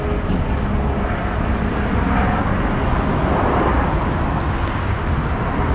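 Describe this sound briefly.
Street traffic: cars running past on the road alongside in a steady stream.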